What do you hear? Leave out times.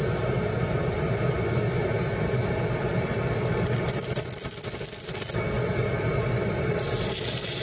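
Thin-sliced pork sizzling in hot oil in a frying pan while it is spread and stirred with chopsticks and a spatula.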